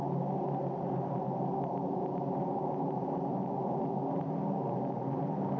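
A steady, dense gong-like drone of many held tones, low and even throughout, with no beat.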